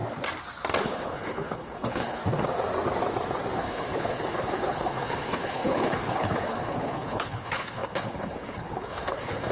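Skateboard wheels rolling on concrete, with sharp clacks from the board scattered through, including three close together about seven and a half seconds in.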